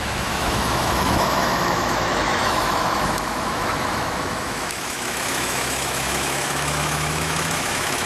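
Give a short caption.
Heavy diesel engines of a mobile crane and heavy-haulage trucks running steadily.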